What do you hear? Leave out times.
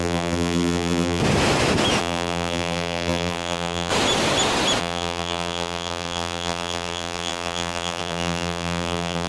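Surf breaking and washing up a beach.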